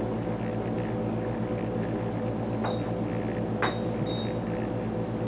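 Ultrasound machine's steady hum. A little after two and a half seconds in come two sharp clicks and three short high beeps as measurement calipers are set on the scan.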